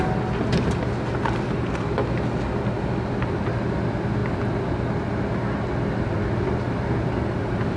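Sharp clicks and knocks of the trailer's water heater access panel and its hardware being handled, the loudest just after the start and three lighter ones over the next two seconds, over a steady low hum.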